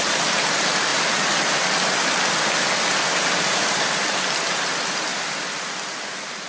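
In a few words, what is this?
hiss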